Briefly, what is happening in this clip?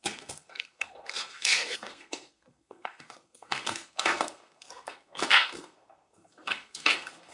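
Small magnetic balls clicking, rattling and snapping together as sheets of them are pulled apart and lifted by hand, with a stiff plastic sheet slid against them.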